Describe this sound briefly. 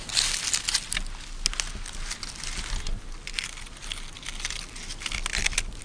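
Dry fallen leaves and brush crunching and rustling underfoot in irregular crackles, over a steady low rumble.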